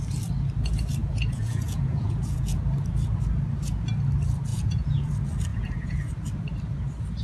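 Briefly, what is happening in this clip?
Garlic cloves being sliced on a small metal hand slicer.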